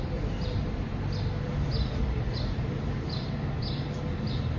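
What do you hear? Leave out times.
City waterfront ambience: a steady low hum of the city.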